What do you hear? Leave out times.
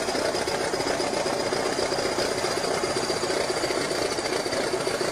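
An engine running steadily.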